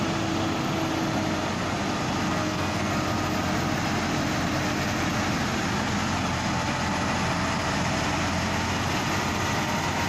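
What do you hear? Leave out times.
Heavily loaded Ashok Leyland multi-axle lorry's diesel engine running steadily under load as the truck climbs a hairpin bend and drives slowly past close by.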